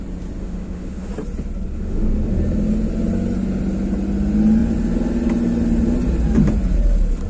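Car engine and road noise heard from inside the cabin as the car drives slowly. From about one and a half seconds in, the engine note grows louder and climbs in pitch, then drops away near the end.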